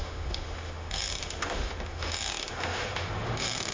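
Honda K24 four-cylinder engine being turned over by hand with a breaker bar on the crankshaft pulley. Light mechanical clicking, with a rush of air about every second as each cylinder comes up on compression. The engine turns real smooth, a sign of a healthy motor.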